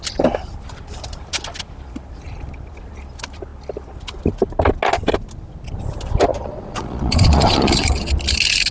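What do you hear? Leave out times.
Scattered metal clinks, knocks and scrapes of hand tools and loose iron parts being handled on a 100-year-old Buffalo Forge No. 151 hand-crank drill press as it is taken apart.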